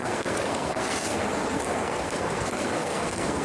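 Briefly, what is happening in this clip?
Footsteps on a rocky, leaf-littered forest trail, with irregular crunches and clicks over a faint steady rush of river water.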